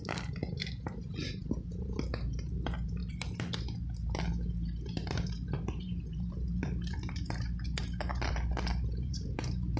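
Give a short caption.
Tabby stray cat chewing and crunching dry treats close up, a run of short irregular crunches, with rain dripping around.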